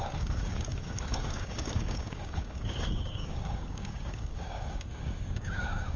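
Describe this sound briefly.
Wind rushing over an action camera's microphone while a Foes Hydro 2 e-bike rattles and knocks over a rough, rocky dirt trail at downhill race speed.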